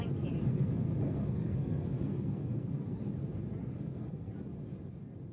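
Steady cabin noise of an Embraer 195 airliner in flight: the low rush of its GE CF34 turbofans and airflow heard from a window seat. It fades out over the last few seconds.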